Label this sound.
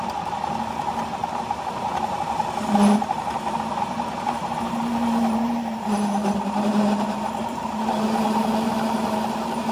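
lathe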